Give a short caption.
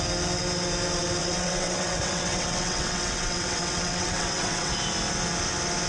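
DJI Phantom 3 Standard quadcopter hovering on its stock DJI propellers: a steady propeller buzz made of many held tones from its four brushless motors.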